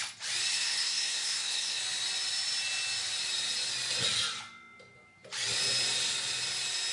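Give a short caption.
Cordless drill with a 4.5 mm bit drilling rivet holes through thin steel trunking lid: a steady whine in two runs.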